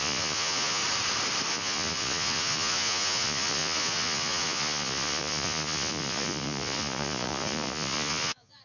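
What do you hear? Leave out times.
Gusty wind and heavy rain in a storm.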